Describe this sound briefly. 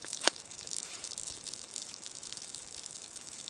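Small campfire of split kindling crackling.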